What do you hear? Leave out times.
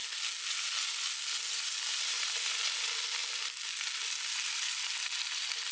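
Short clicks and knocks of utensils against a frying pan, with a few ringing metallic clinks.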